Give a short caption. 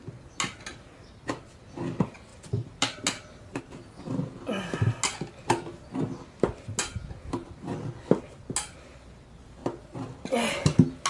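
Steel tyre levers clinking and knocking against the chrome spoked rim of a motorcycle front wheel as the tyre is levered off by hand.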